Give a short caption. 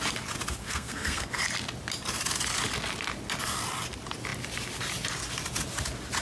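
Snap-off utility knife blade shaving a dried block of cornstarch, calcium carbonate and chalk: an irregular run of quiet, dry scraping strokes as flakes crumble off.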